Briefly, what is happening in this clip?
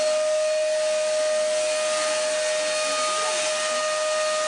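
Canister vacuum cleaner running steadily, its motor giving a constant whine over the rush of suction air, with a few light knocks of the hose and nozzle.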